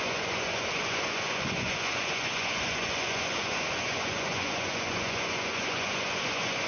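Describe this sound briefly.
Strong, gusty wind rushing through tall evergreen trees in a steady roar.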